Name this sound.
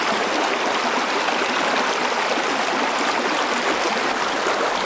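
stream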